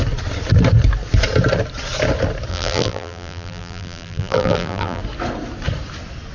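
Irregular knocks and scrapes, with a few louder thuds about half a second in and again a little past the middle.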